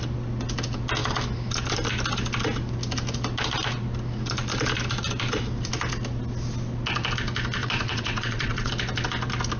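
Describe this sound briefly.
Continuous fast typing on a Cooler Master MasterKeys S PBT mechanical keyboard with clicky Cherry MX Green switches and PBT keycaps: a dense run of key clicks with a few short pauses.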